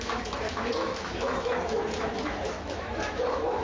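Dogs barking in a rapid run of short, sharp barks, a few each second, with people talking underneath.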